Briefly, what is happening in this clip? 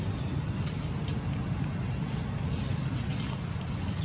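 Steady low outdoor rumble, with faint soft ticks and rustles scattered through it.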